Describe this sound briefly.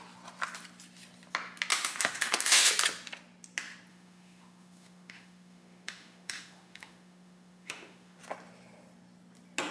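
Plastic food packaging crinkling and rustling in several long stretches, with scattered light clinks of a ceramic spoon against a bowl between them.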